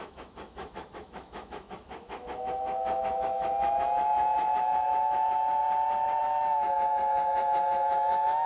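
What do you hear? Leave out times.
BR Standard Class 5 4-6-0 steam locomotive No. 73082 'Camelot' working a train.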